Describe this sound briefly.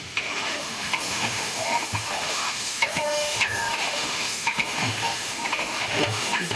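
Chunks of meat sizzling as they fry in hot ghee and onion-tomato masala in a large aluminium degh, stirred and scraped with a long iron ladle.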